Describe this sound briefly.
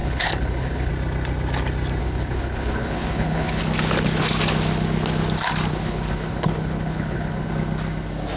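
Metal grabbers clicking and scraping, with weeds and dry stems crackling, as a dead rat is dragged out of undergrowth. Under it runs a steady low mechanical hum.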